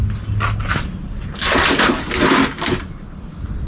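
Clattering and rustling of hardware and plastic tubs being handled and sorted on shelves, with a few light clicks and then two louder bursts of handling noise, the second the loudest, about two and a half seconds in.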